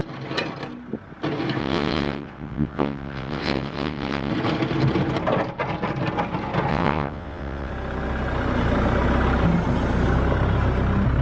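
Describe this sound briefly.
Kubota compact tractor's diesel engine running while its front-loader bucket pushes snow.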